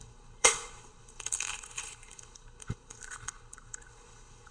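An egg knocked sharply once on the rim of a glass mixing bowl, then the shell crackling as it is broken open.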